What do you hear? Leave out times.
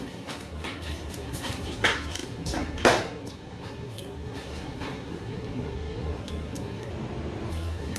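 Crab shells being cracked and picked apart while eating by hand: scattered small clicks and snaps.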